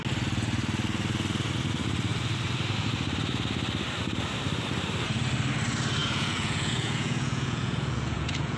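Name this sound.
motorcycle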